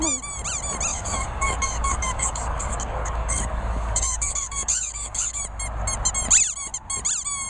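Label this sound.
squeaky toy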